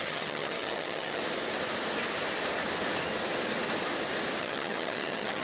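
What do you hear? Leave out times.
Steady, even hiss with a faint hum from a hydraulic road-simulator test rig and its lab machinery running, with no knocks or rhythm.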